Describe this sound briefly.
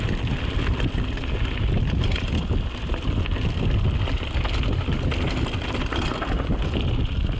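Mountain bike descending a rough trail, heard from an action camera on the bike or rider: a steady roar of wind on the microphone and tyres over rough ground, with constant small knocks and rattles from the bike.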